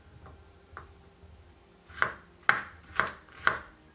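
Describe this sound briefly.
Kitchen knife chopping a broccoli stem on a wooden cutting board.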